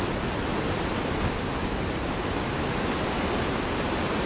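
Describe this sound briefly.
Mountain creek waterfall: whitewater pouring over boulders, a loud, steady rush of water.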